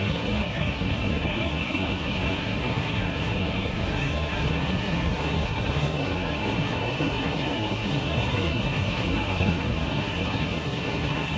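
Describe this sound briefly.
Steady cockpit noise of a jet airliner climbing after takeoff: engine and rushing-air noise with a faint steady whine running through it.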